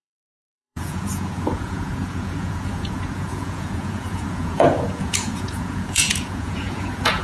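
A few sharp clicks and taps from a smart lock's lever handle being handled and fitted, over a low steady hum; the sound comes in about a second in.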